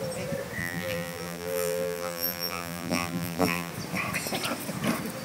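Golden retriever puppy whimpering softly in a few drawn-out whines during the first half, followed by footsteps on the concrete path, spaced about half a second apart and growing louder as they approach.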